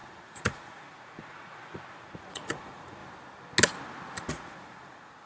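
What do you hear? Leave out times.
Computer keyboard keys being tapped, about seven irregular clicks, one or two at a time, over a faint hiss.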